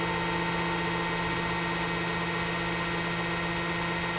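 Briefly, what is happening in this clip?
Steady hum of a universal testing machine's motor and drive, with several steady tones, as it pulls a gas-welded 4130 steel tubing joint in tension toward breaking.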